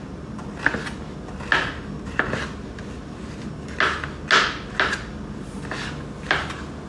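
Kitchen knife slicing through a large mushroom and knocking on a plastic cutting board: about eight sharp, irregularly spaced knocks.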